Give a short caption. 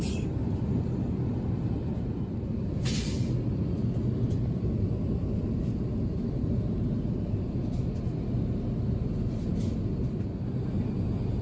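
Steady cabin noise of an Airbus A350-900 at cruise: a constant low rush of airflow and engine drone with a low hum.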